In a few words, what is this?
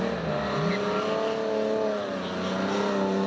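race car engine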